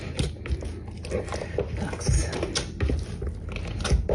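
A hand squeezing and pinching wet sourdough in a plastic tub as salt water is worked into it: irregular sticky squelches and small pops, with a sharper one about halfway and another near the end.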